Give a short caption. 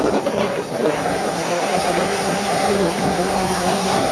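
The engines of a large 900 hp RIB running steadily at speed: an even drone over the rush of churning wake water, with wind buffeting the microphone.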